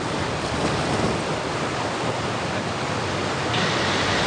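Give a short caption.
Swollen creek in flood, fast water rushing and churning steadily.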